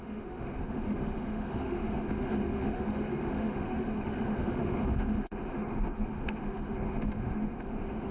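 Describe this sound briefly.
Wind and road noise picked up by a bicycle-mounted camera while riding, with a steady low hum and a few sharp knocks.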